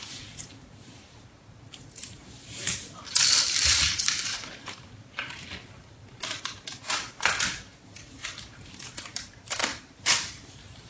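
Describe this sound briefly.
Adhesive lint roller being worked over a foam play mat.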